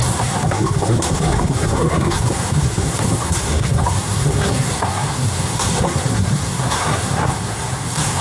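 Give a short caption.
Narrow-gauge steam train running.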